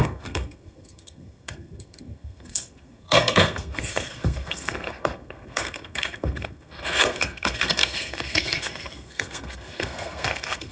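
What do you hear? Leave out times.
Clear plastic shrink-wrap and sleeve packaging being torn open and crinkled by hand, with irregular crackles and a few louder knocks of the packaging against the desk.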